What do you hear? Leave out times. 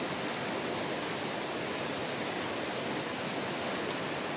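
White-water river rapids rushing over boulders: a steady, unbroken wash of water noise.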